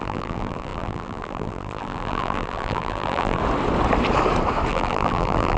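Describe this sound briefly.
Sea wind buffeting the microphone over waves washing on the shore, a steady, gusting noise. Late on, a brief rising call with a clear pitch stands out over it.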